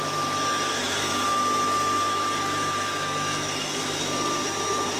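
A 3 HP, 2800 RPM high-speed pulverizer running at full speed with a steady high whine over a constant hum, grinding rice fed into its hopper through a fine sieve.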